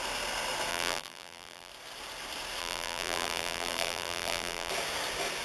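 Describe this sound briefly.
Electric angle grinders running and cutting steel, a loud steady grinding noise.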